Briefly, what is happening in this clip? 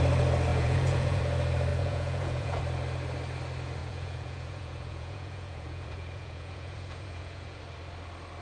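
KiHa 40 single-car diesel railcar pulling away.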